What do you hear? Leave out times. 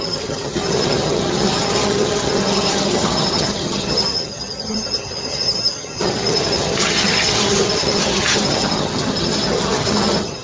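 A swarm of African honeybees buzzing around their hive as it is smoked with a smouldering torch, a steady drone that swells and dips. Crickets chirp over it in a high, evenly pulsing trill.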